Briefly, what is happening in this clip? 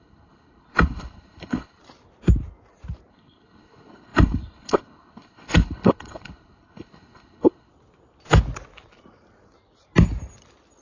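A Tuatahi axe chopping into a log.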